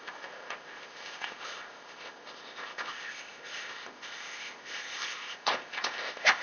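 Hands handling and turning over a foam-lined leather seat cover on a tabletop: leather and fabric rubbing and rustling, with a few sharper scuffs near the end.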